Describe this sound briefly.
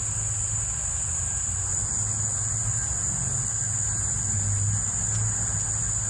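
A steady, high-pitched chorus of insects chirring in the background, with a low rumble underneath.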